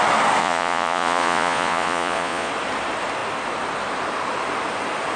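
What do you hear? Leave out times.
Jet engines of a Boeing 777-200 running at taxi power, a steady rushing noise that swells and fades a few times.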